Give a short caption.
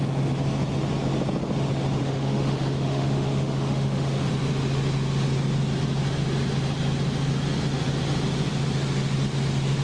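Helicopter engine and rotor noise heard from inside the cabin in steady flight: a loud, unchanging drone with a strong deep hum.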